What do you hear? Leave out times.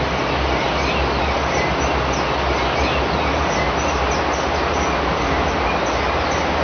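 Wild birds chirping and calling over a steady rushing background.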